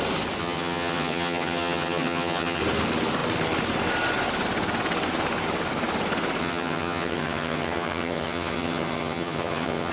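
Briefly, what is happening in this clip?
Helicopter in flight.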